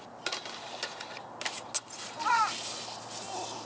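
Snowboard knocking and scraping on a metal stair handrail and the steps: a run of sharp knocks in the first two seconds, then a short cry about halfway through.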